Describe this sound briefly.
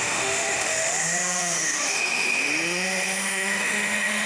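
26cc two-stroke petrol engine of a radio-controlled model speedboat running at high revs on the water, its pitch sweeping up and down repeatedly.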